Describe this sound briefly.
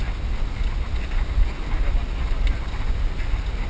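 Wind rumbling on a helmet-mounted camera's microphone as a mountain bike rides over grass, with a few faint clicks from the bike.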